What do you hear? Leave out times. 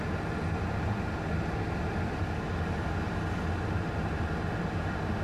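A vehicle engine idling steadily, an even hum that doesn't change.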